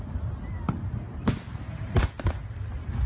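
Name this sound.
fireworks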